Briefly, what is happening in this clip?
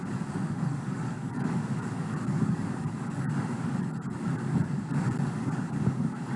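Steady background rumble and hiss with no speech and no distinct events.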